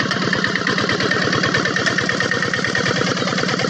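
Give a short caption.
Single-cylinder diesel engine of a two-wheel walking tractor running steadily under load as it tries to drive a loaded trailer out of mud.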